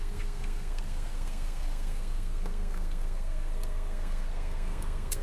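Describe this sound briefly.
Steady road and engine noise of a van driving.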